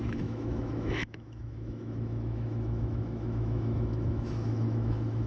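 Packaged terminal air conditioner (PTAC) heat pump running in cooling mode: a steady low hum and rumble. There is a short knock about a second in.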